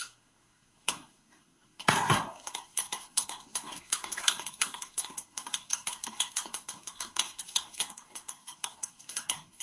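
Wire whisk beating batter in a stainless-steel bowl, its wires clicking fast against the metal sides, about five clicks a second. There is a louder clatter about one and a half seconds in.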